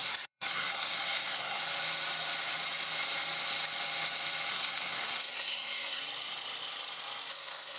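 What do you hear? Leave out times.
Homemade wood lathe turning a long wooden blank while a hand chisel cuts into the spinning wood: a steady, loud cutting noise over the machine's even hum.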